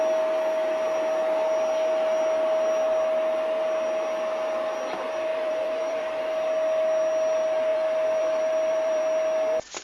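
An electric motor running steadily, one constant whining tone over an even hiss, which cuts off abruptly near the end.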